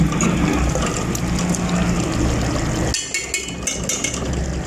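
Metal ladle stirring beef and spice masala in a metal cooking pot, with several sharp clinks of the ladle against the pot about three to four seconds in, over a steady low hum.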